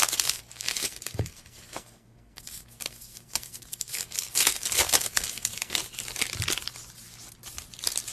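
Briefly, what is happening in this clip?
Foil wrappers of 2018 Panini Classics football card packs being torn open and crinkled by hand, with cards pulled out and handled. The crackling comes in irregular spurts.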